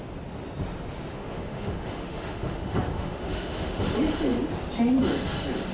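R142 subway car running through a tunnel, heard from inside the car: a steady rumble of wheels on rail with a sharp clack about three seconds in, getting louder toward the end.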